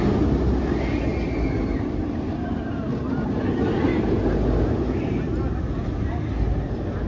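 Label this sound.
roller coaster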